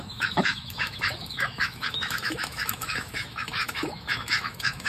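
Ducks giving a run of short, faint quacks and chatter, several calls a second.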